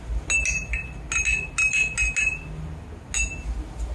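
A small glass tumbler of water clinking as turmeric powder is stirred into it: the stirrer taps the glass about ten times in two seconds, each tap ringing briefly at the same pitch, then once more about a second later.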